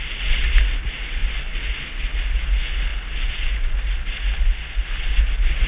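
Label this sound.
wind noise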